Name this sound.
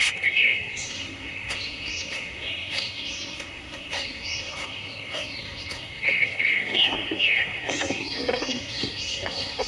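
hammer, birds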